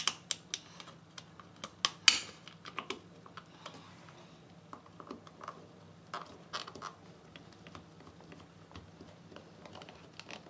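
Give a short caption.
Hand screwdriver turning the small screws of a plastic phone-jack wall plate: irregular light clicks and scrapes of metal on plastic.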